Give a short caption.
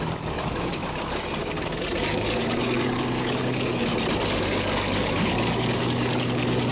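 International bulldozer's engine working under load as it pushes into and crushes cars.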